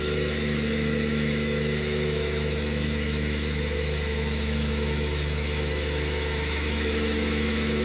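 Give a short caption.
Excavator's diesel engine running steadily close by.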